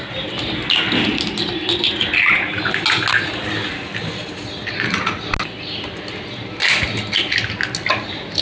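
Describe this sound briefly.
Two eggs cracked one after the other into a bowl: sharp taps of shell against a hard edge.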